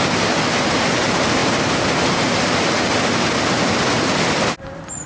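A loud, even hiss of static-like noise that starts abruptly and cuts off suddenly about four and a half seconds in.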